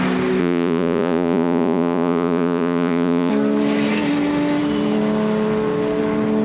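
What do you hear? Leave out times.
Big-turbo Nissan Skyline R34 GT-R's RB26 straight-six heard from inside the cabin, pulling steadily in one gear, its note climbing slowly and evenly over road noise.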